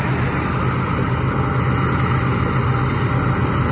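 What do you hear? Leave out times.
Diesel locomotives of a BNSF stack train climbing to the summit, their engines making a steady low drone that grows gradually louder.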